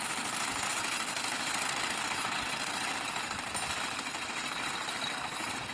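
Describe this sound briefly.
Horse-drawn, ground-driven sickle-bar mower cutting hay: a dense, rapid clatter of the reciprocating knife and gearing.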